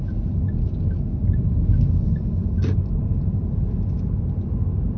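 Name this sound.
car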